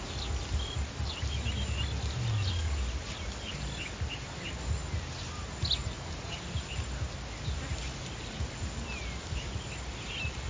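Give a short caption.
Open rice-field ambience: many small birds chirping in short calls, a steady high-pitched insect drone, and a low, uneven rumble underneath.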